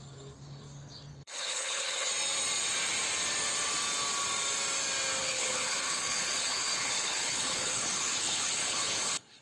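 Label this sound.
angle grinder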